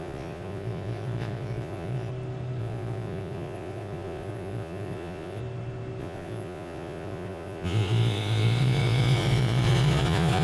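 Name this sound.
amphibious vehicle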